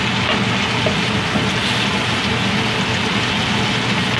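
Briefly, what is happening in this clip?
Tuyo (dried salted fish) sizzling steadily as it fries in hot oil in a rectangular pan, with scattered sharp clicks as a slotted spatula turns the fish.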